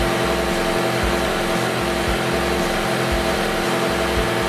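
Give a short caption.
Mazda CX-5's 2.5-litre SkyActiv four-cylinder engine idling steadily, freshly refilled with oil and warming up to operating temperature.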